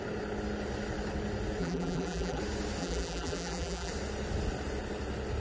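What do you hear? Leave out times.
Dump truck's diesel engine running steadily while its raised bed tips out a load of gravel, with a steady whine.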